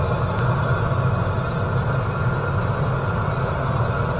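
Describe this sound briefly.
Oxygen-fed gas burner of a small metal-melting furnace firing steadily, a low rumble that sounds like a jet engine, heating a crucible of copper scrap to melting.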